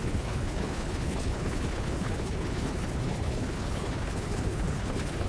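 Loud, steady rushing noise with a deep rumble and no tune or beat: the masking sound track of an audio subliminal.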